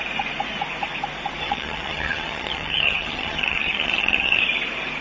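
Birds calling: a woodland kingfisher gives a high, rapid, slightly falling trill, and another bird sounds a row of short, evenly spaced low notes, about five a second, which stop just before two seconds in. A brief low thump near the middle is the loudest sound.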